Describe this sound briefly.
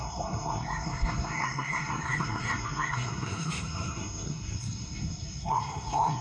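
Wild gibbons calling from the forest: a run of rising whoops that speed up and climb in pitch.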